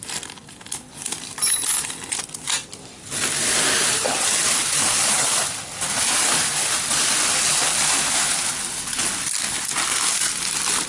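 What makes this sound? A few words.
bubble wrap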